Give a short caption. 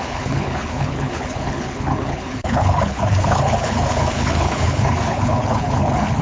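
Water splashing and churning against a boat's hull over the steady low hum of the boat's engine.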